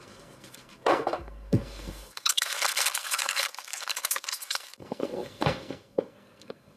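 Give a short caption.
Cardboard and plastic packaging being crinkled and torn open while an RC truck is unpacked from its box.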